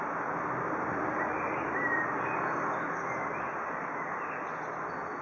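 Steady outdoor background rumble, like distant traffic, with a few faint bird chirps about one and a half seconds in.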